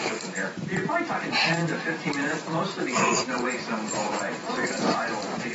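Two small dogs play-wrestling, with dog sounds from their tussle, including two short louder ones about one and a half and three seconds in, over faint television voices.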